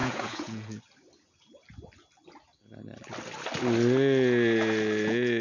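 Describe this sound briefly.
Catfish splashing at the water's surface at the edge of a pool.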